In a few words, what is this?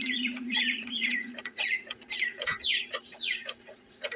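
diesel engine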